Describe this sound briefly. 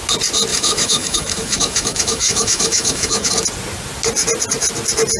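A lottery scratch-off ticket being scraped with a round disc, rubbing the latex coating off the card in rapid back-and-forth strokes.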